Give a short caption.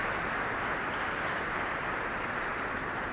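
Audience applauding.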